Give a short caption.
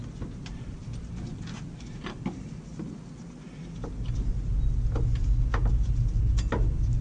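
A hand wrench backing the last bolts out of a turbo wastegate cap.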